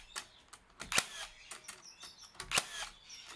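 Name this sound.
nail gun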